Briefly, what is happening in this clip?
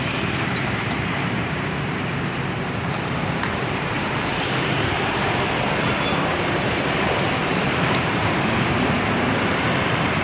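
Busy road traffic: bus, car and motorcycle engines running in a steady low rumble of passing and queuing vehicles.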